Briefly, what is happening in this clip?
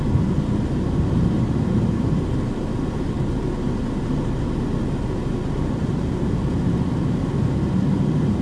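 Onboard running sound of a Nissan Diesel KC-UA460HSN city bus: its diesel engine and drivetrain run steadily.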